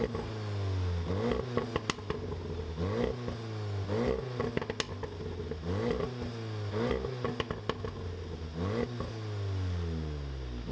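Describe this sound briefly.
VW Golf R Mk7.5 with its exhaust resonator removed.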